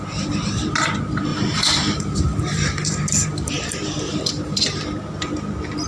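Screwdriver clicking and scraping against the metal frame of a sliding glass door: a sharp click about half a second in, a louder one about one and a half seconds in, then several lighter ticks.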